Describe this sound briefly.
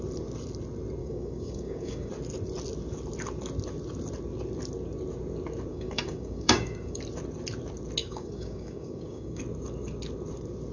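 Eating fried rice by hand: quiet, scattered sticky clicks of fingers working rice and curry on a plate, along with chewing, over a steady low hum.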